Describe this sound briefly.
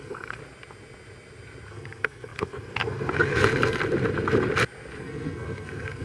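Hurricane winds buffeting the microphone in loud gusts.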